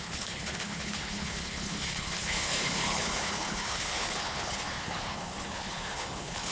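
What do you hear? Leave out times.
Airliner jet engines on final approach.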